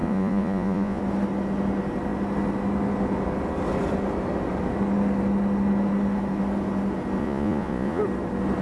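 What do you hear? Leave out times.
Tow boat's inboard engine running steadily at slalom speed, about 34 mph, while pulling a water skier.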